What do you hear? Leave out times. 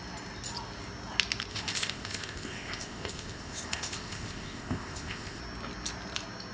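Light, scattered clicks, clinks and handling noises of a raw turkey wing being worked apart by hand on a plastic cutting board, with metal bangles clinking at the wrist.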